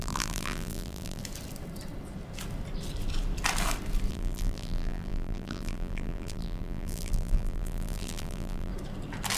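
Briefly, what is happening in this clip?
Crunching bites into toast topped with fried egg and chewing, with several crisp crunches scattered through.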